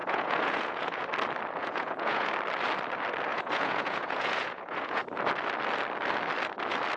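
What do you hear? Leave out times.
Strong wind buffeting the microphone: a continual gusting rush.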